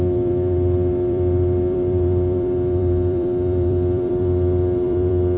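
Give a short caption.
Cabin drone of a Boeing 717-2BL's rear-mounted Rolls-Royce BR715 turbofans in flight.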